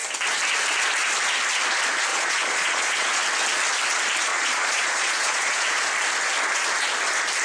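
Audience applauding: dense clapping that starts suddenly and holds steady.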